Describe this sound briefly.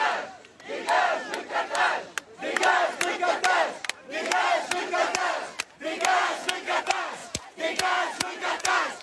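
A large crowd of protesters chanting slogans in unison, in a steady rhythm of short shouted phrases repeated over and over.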